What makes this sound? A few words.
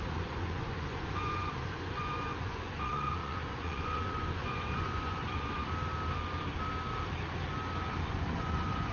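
reversing alarm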